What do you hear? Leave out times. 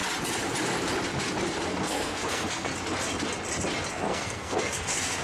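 Railroad passenger cars and a caboose rolling past close by, their steel wheels clicking over the rail joints with some squeal.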